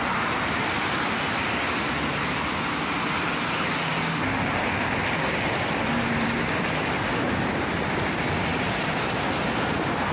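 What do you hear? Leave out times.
City street ambience of road traffic: a steady wash of passing-car noise.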